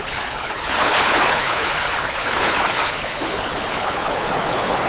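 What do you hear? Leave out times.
Ocean waves washing onto a beach.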